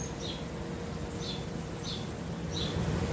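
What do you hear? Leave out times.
Insects chirping.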